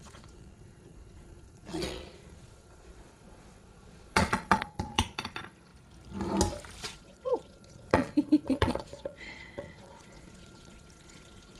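Glass casserole dish clinking and knocking as it is set down and handled on a countertop, in three short clusters of sharp knocks in the middle.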